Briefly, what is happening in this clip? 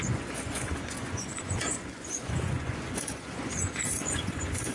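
Bicycle ridden along a paved road: small metallic rattles and clicks from the bike.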